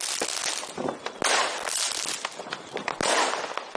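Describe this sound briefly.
Fireworks and firecrackers going off.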